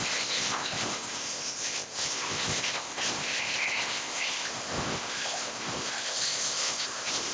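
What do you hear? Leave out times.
Compressed-air spray gun hissing in long blasts over an engine bay.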